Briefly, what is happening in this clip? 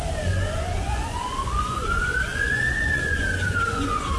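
An emergency vehicle siren wailing.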